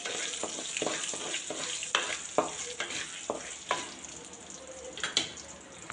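Peanuts, dals, chillies and curry leaves sizzling in hot oil in a metal kadai, a tempering being sauteed. A wooden spatula stirs through them, scraping and knocking against the pan at irregular intervals.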